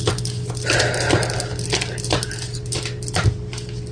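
A deck of reading cards being shuffled by hand: irregular papery flicks and rustles, with a faint steady hum underneath.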